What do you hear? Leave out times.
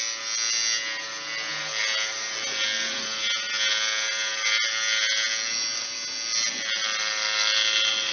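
Electric power tool running under load on the steel of a motorcycle brake disc: a steady motor whine with a dense hiss, its pitch wavering slightly.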